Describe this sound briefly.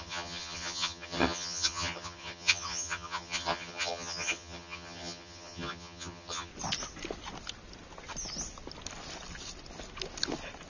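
Close-up eating sounds of a person eating rice and curry by hand: chewing, lip smacks and wet clicks, with fingers squishing rice against a dried leaf plate.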